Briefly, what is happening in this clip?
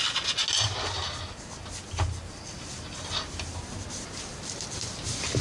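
A table knife scraping and clinking against a plate while cutting a sandwich.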